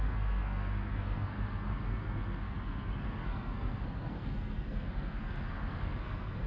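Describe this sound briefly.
Steady outdoor background noise of road traffic: a strong low rumble under a broad hiss.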